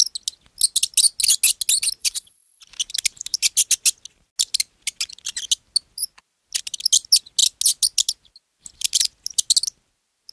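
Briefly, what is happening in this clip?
A mouse nibbling and gnawing food.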